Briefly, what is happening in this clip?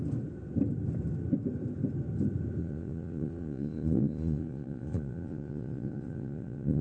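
A car driving: a continuous low rumble of engine and road noise that swells and dips unevenly, with faint small knocks here and there.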